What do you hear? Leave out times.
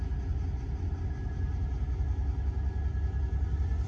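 CSX GP38-3 diesel-electric locomotive rumbling past at low speed while switching.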